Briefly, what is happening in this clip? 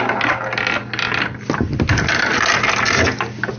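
A marble rolling and clattering down a homemade marble run of wood, cardboard and hardboard, rattling along the tracks and dropping from one to the next. It goes in long runs of dense clicking.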